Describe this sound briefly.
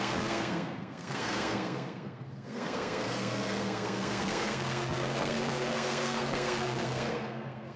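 Monster truck's V8 engine revving in a series of throttle surges.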